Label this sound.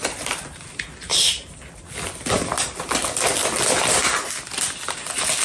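wrapping paper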